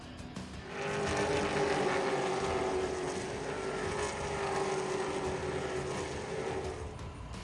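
Race car engines running at high revs on the track, swelling in about a second in, holding a steady pitch for about six seconds, then dropping away near the end.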